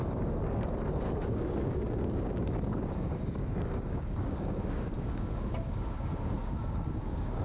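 A large farm machine's diesel engine running steadily as it drives, with strong wind buffeting the microphone.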